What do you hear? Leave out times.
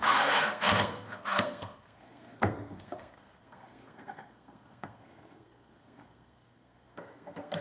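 Cordless drill/driver driving coarse-thread square-drive pocket-hole screws into soft pine. It goes in short trigger bursts and a longer run whose motor pitch rises and falls, pauses.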